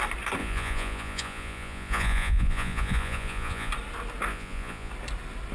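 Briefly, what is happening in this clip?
A climber's hands and shoes on the holds and wall of an indoor climbing wall: scattered, irregular knocks and scuffs over a steady low rumble from the body-worn camera's microphone.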